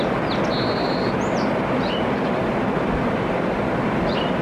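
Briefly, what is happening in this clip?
Steady rush of river rapids.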